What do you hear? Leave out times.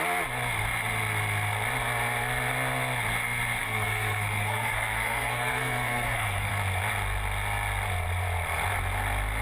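Yamaha YZ250F dirt bike's 250cc four-stroke single-cylinder engine under way on a trail.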